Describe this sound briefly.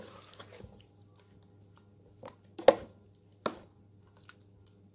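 A spoon mixing chicken in a thick yogurt and herb marinade in a stainless steel bowl: soft wet squelching, with a handful of sharp knocks of the spoon against the bowl.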